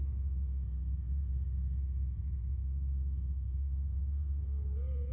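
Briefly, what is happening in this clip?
Cars doing burnouts: engines revved hard with the driven tyres spinning on the pavement.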